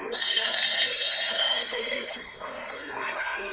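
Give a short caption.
Basketball game sounds: the ball thudding on the hardwood court with a few sharp knocks, short high squeals, and players and spectators calling out, all echoing in a large gym.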